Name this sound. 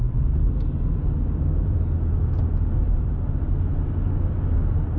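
car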